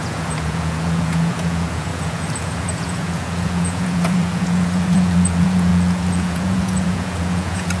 Valici, Rjecina river, frozen river
Ice melting and cracking on frozen Rjecina river by natural way - triggered by Winter Sun at noon.